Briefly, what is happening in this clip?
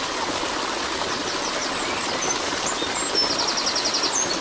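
Steady running water of a stream.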